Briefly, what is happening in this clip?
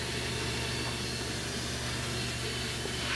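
A steady low hum with faint hiss and no distinct events.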